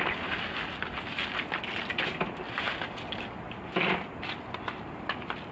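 Ice cubes clinking and crunching as they are handled in a cooler box, a run of short sharp clicks with a louder clatter just after the start and the loudest about three and a half seconds in.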